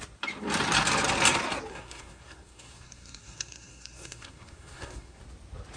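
A short burst of a small power tool running with a rapid rattle for about a second, about half a second in, followed by light clinks and ticks of tools.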